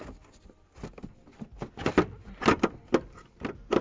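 Hands rummaging through gear packed in a plastic rooftop cargo box: rustling with a run of sharp knocks and rattles, the loudest a little after two seconds, near three and near four seconds in.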